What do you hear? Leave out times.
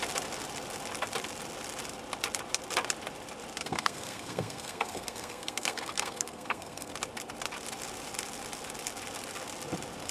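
Scattered raindrops tapping irregularly on a hard surface, over a faint steady hum.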